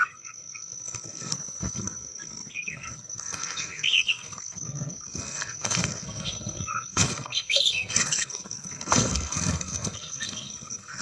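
Red-whiskered bulbuls chirping in short scattered calls while they bathe, with splashes and wing flaps in shallow running water. A steady high, thin whine runs underneath.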